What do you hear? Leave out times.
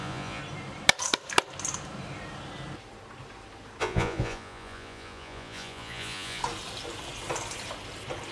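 Water from a kitchen tap running in several short spells, splashing into the sink, with clicks and knocks of kitchen work in between.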